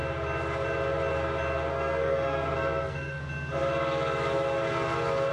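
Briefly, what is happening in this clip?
An approaching Sounder commuter train sounds its horn in a series of blasts for the grade crossing, the last two long. Underneath are the crossing bell ringing steadily and a low train rumble that grows as it nears.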